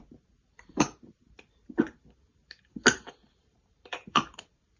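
Sick cat retching and gagging, a sharp heave about once a second, six in all, with two close together near the end: it is bringing up something it ate, taken for poisoning.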